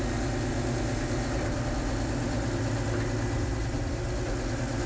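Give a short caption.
Snowplow truck's diesel engine running steadily under load, with a steady rushing noise of snow being pushed and sprayed off the plow blade.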